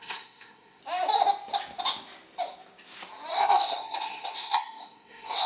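Infant laughing in repeated high-pitched bursts, beginning about a second in, with short pauses between runs of laughter.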